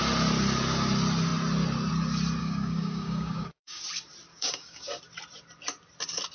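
A steady droning hum that cuts off abruptly about three and a half seconds in. After it, a few faint metallic clicks as a socket spanner is fitted to a bolt on a motorcycle engine's crankcase.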